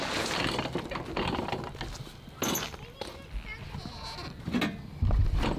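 An uprooted dwarf Alberta spruce being handled: its branches and torn roots rustle and crackle. There is a sharp crack about two and a half seconds in and a heavy low thump near the end.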